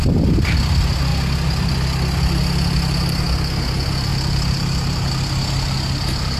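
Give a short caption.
Chrysler 300C engine idling with a steady, even low hum. Several brief thumps and rustles on the microphone come and go over it.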